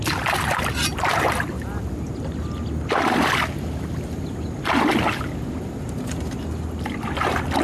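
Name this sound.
wading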